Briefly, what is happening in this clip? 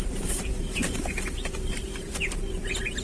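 Steady low rumble of a vehicle moving along a dirt track, with birds calling over it.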